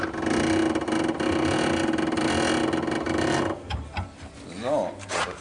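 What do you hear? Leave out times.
Spare-wheel winch under a Pössl Roadcruiser camper van being cranked by hand with the wheel wrench and handle, lowering the spare wheel.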